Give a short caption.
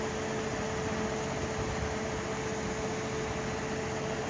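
Cummins NTA-855-G3 turbocharged inline-six diesel engine of a 350 kW standby generator set running at a constant speed: a steady, unchanging drone with a held tone in it.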